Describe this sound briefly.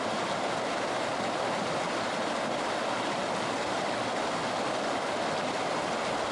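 A creek in flood: fast, muddy floodwater rushing past in a steady, even rush of running water with no breaks.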